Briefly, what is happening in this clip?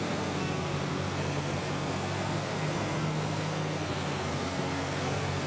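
Komatsu excavator's diesel engine running, a low hum that shifts a little as the machine works, under a loud, steady rushing noise.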